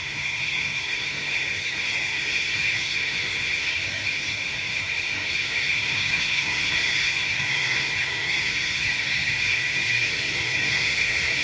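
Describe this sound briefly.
Polaris Indy snowmobile's two-stroke engine running while riding along a trail, its pitch rising and falling gently with the throttle over a steady high hiss.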